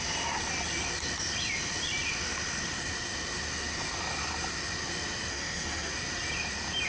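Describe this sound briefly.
Field ambience of a steady insect chorus, crickets droning in several high, even tones.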